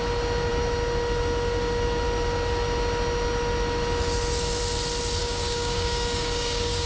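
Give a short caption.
Workshop power tool motor running steadily with a constant whine.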